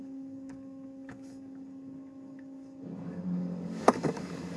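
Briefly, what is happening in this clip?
Rollover car wash machine heard from inside the car.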